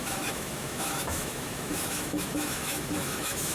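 Felt-tip marker writing capital letters on a sheet of paper: faint, short strokes in an irregular run.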